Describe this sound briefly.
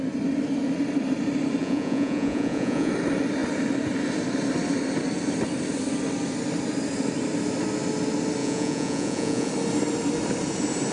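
Jet Cat PHT 3 model helicopter turbine spooling up on the ground, its whine gradually rising in pitch as the rotor comes up to speed.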